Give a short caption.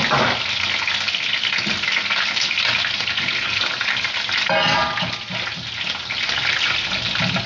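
Chicken feet, beef and fish sizzling as they fry in a pan.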